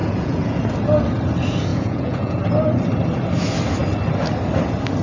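Truck engine idling with a steady low rumble.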